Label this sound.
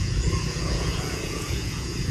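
leaves rustling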